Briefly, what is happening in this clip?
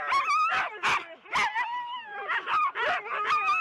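Several Siberian huskies in a harnessed sled team barking and yelping together, a dense overlapping chorus of long wavering high calls and short sharp barks. This is the excited noise of sled dogs held back and eager to run.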